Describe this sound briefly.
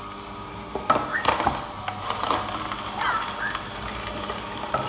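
Oscar DA1000 low-speed masticating juicer running with a steady motor hum.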